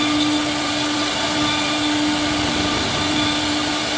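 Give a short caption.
CNC router spindle running at a steady high pitch as its bit carves relief into a wooden panel.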